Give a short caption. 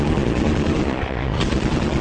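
Rapid automatic gunfire, loud and unbroken, with the shots coming in a fast, even stream.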